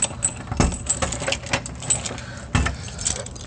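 A bunch of keys jangling, with scattered sharp clicks as a key is worked in a door lock to lock it.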